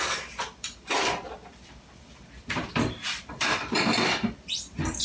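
Kitchen drawer and cupboard being opened and shut, with dishes and cutlery clattering as a plate and knife are fetched. It comes as a run of knocks and clatters, loudest a little past the middle.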